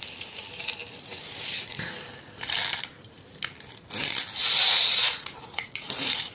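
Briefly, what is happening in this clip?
Small plastic toy car pushed along a hard floor: several short runs of wheels rolling and rattling, with sharp plastic clicks between them.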